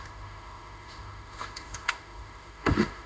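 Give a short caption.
Small clicks and taps from handling a plastic facial-cleanser bottle.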